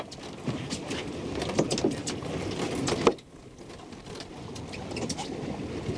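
Scattered sharp knocks and thumps as a small halibut is hauled over a boat's rail and handled on deck, over steady boat and wind noise. The background drops away abruptly a little past halfway.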